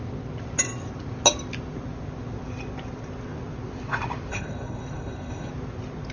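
Metal fork clinking on a ceramic dinner plate: two sharp clinks a little over half a second in, then softer taps and scrapes about four seconds in, over a steady low hum.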